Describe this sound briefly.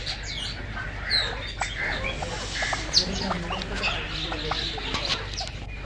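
Pheasants clucking softly amid many short bird chirps, over a steady low hum.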